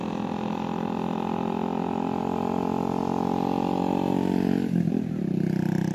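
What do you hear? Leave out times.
A motor vehicle's engine on the road, growing steadily louder as it approaches.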